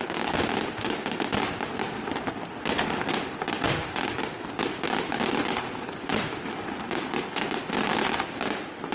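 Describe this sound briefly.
Aerial firework shells bursting in rapid succession: a continuous barrage of sharp bangs, tens of reports packed closely together.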